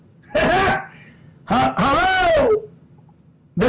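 A man's voice in two short, loud, shouted vocal bursts with rising and falling pitch, the second longer, distorted by an overloaded microphone.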